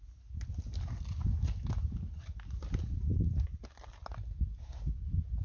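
Footsteps crunching and scuffing over dry, stony ground, a string of irregular clicks and crunches over a low, uneven rumble on the microphone.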